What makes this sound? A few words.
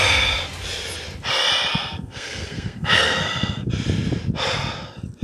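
breathing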